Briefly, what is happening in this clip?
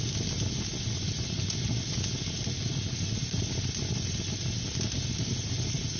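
Wood fire burning in a fireplace: damp logs hiss steadily as moisture boils out of them, with frequent scattered sharp crackles and pops over a low steady rumble.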